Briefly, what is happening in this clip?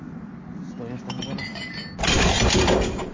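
Ceramic dishes and broken shards clinking and clattering as they are picked up and shifted by hand.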